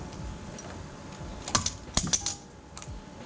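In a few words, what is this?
car engine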